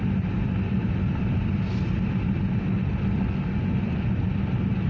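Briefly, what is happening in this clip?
Steady drone of a car's engine and tyres on the road, heard from inside the moving car's cabin, with a few faint clicks.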